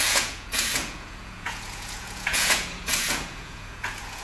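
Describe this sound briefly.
Automatic vertical form-fill-seal pouch packing machine running through its cycle.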